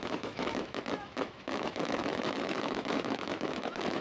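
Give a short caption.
Fireworks display: many aerial shells bursting in quick succession, making a dense, continuous run of sharp bangs and crackles.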